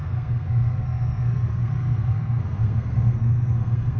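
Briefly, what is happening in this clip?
Cessna Citation business jet's turbofan engine spooling up just after light-off during engine start, a steady low drone growing louder with a faint high whine above it.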